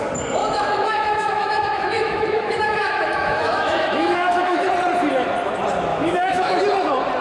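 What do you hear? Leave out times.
Several people talking and calling out at once in a reverberant gym hall, with a few short knocks among the voices.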